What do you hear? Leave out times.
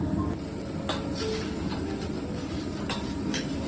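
Steady sizzling of food cooking at a restaurant table, with a few light clicks scattered through it.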